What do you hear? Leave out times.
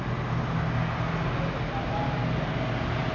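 Steady low background hum and hiss with no speech.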